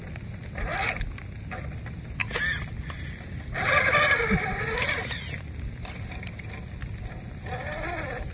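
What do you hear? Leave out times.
Electric motor and gear drive of an RC scale crawler whining in irregular bursts that rise and fall in pitch as it is throttled up a muddy, rocky slope.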